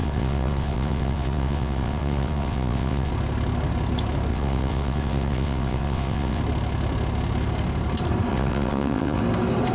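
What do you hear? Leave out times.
Caterpillar C13 diesel engine of an MCI D4500CL coach heard from on board, with its Allison automatic transmission. It rumbles steadily at low revs.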